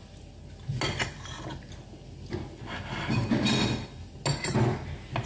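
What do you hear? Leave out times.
Metal fork clinking and scraping against a plate, with several separate sharp clinks and two longer, louder scraping stretches.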